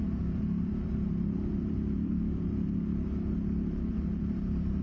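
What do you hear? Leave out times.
Honda Africa Twin CRF1000L's parallel-twin engine running steadily while riding along a dirt track.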